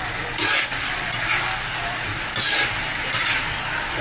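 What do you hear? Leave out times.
Pork pieces in sauce sizzling in a wok over raised heat while a spatula stirs and scrapes them against the pan.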